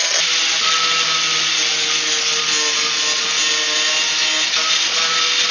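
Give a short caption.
An electric detail sander spins up and runs steadily against rusty sheet metal.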